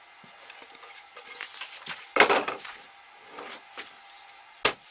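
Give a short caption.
A wooden board being handled and set down on a cooler lid, giving several knocks and clatters.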